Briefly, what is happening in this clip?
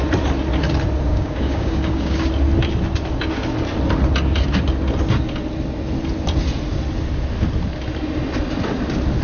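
Blocklaying work on site: scattered knocks, taps and scrapes of steel trowels and mortar on dense concrete blocks as they are bedded and levelled. Underneath is a steady low rumble with a faint hum.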